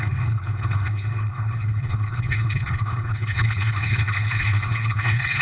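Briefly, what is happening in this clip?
Rally car driven flat out on a gravel stage, heard inside the stripped cabin.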